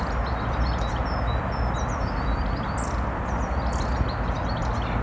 From the edge of the bridge, Prague, Czechia - From the edge of the bridge
From the edge of the bridge the traffic, trains and planes completely dominate the soundscape. However you are standing the same height as the tree tops. Birds singing or calling can be quite close and clear to hear. On this track is a chiffchaff and more distant goldfinches and great tits. The thumping sounds is wind ruffling the microphones.